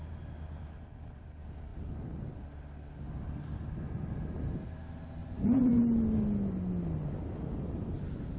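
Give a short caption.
Honda CBR650F inline-four engine running at low speed.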